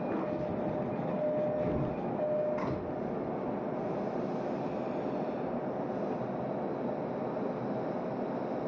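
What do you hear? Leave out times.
Electric commuter train standing at a station, heard from inside the car: the steady noise of its onboard equipment, such as ventilation and auxiliary machinery, with a faint steady whine.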